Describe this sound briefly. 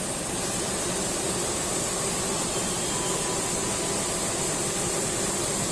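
Container freight train hauled by a CC206 diesel-electric locomotive approaching and running past at close range.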